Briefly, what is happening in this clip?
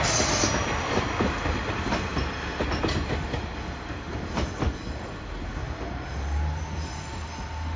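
KiHa 48 diesel railcar passing close by.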